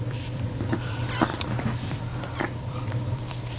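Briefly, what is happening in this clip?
Pug puppies scrabbling and nuzzling on fleece bedding and newspaper: scattered soft scratches and rustles over a steady low hum.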